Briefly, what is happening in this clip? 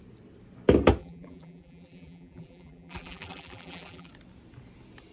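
Handling of bagged plastic toy track parts: plastic packaging crinkling and rustling.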